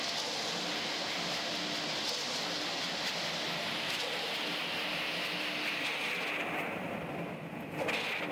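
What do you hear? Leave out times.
Drum concrete mixer turning, its motor giving a steady hum while a sand and cement mix tumbles inside.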